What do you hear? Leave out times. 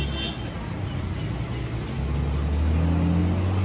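Street traffic.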